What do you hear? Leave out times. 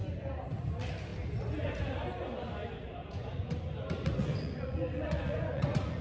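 Volleyballs hitting and bouncing on a hardwood gym floor, with repeated sharp impacts, amid players' voices echoing in a large hall.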